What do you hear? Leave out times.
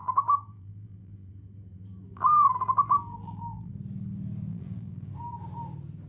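Zebra dove (local perkutut) cooing.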